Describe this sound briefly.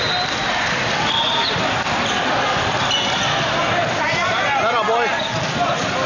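Busy, echoing indoor volleyball hall: many overlapping voices.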